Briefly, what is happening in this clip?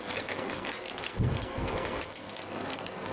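Plastic bag crinkling and crackling as it is handled at the jaw of a foot-pedal impulse bag sealer.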